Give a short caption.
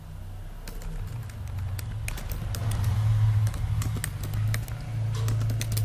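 Computer keyboard being typed on, irregular keystroke clicks, over a steady low hum.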